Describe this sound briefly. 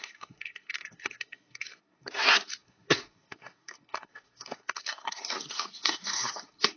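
Foil-wrapped trading card packs crinkling and rustling as they are handled and pulled out of a cardboard hobby box, in irregular bursts with short pauses.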